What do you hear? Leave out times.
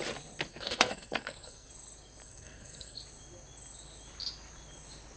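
Wood fire in a hearth crackling and popping.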